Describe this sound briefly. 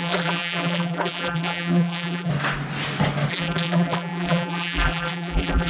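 Unboxing a desktop computer: the plastic bag crinkling and the foam packing blocks rubbing and scraping against the cardboard box, with irregular small clicks and knocks as the computer is handled and lifted out.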